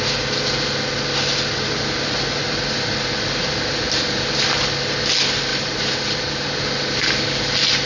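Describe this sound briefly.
Steady machine hum with the scattered knocks, clicks and low thumps of a butcher's knife and a hanging veal leg being worked on the hook during deboning.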